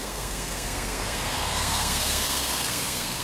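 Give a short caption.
A Hakodate City streetcar, tram 3004, running along street track.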